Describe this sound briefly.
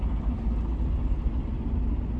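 Street traffic: the steady low rumble of a large road vehicle's engine.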